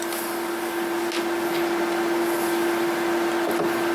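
A steady hum at one pitch, with two light clicks of a screwdriver and screws being handled on the boombox and workbench, about a second in and near the end.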